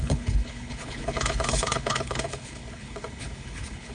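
Pencil scratching on paper in quick strokes as a diagram is drawn, with a few soft low thumps near the start.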